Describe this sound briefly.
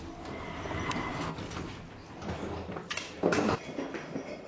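Hotel lift running, a steady low rumble in the cabin.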